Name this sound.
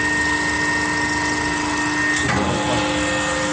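reducing machine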